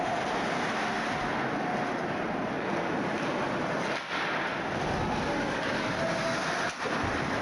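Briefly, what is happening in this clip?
Hockey crowd cheering and shouting, a loud dense din of many voices with a few brief dips.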